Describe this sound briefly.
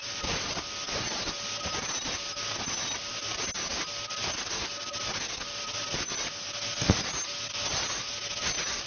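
Angle grinder with an abrasive disc grinding the bare metal body of a vise.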